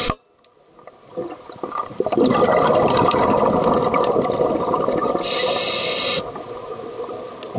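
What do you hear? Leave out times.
Scuba diver breathing through a regulator, heard through an underwater camera housing.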